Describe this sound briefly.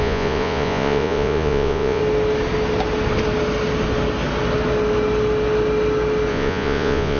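Large Claas Xerion tractors working a silage pit: heavy diesel engines running steadily under load, with a strong steady whine throughout.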